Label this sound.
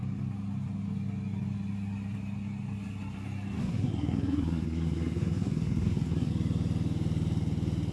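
lawn mower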